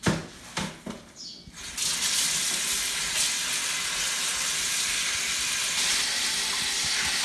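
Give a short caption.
A few sharp knocks and clatters of bowls in a stainless steel sink.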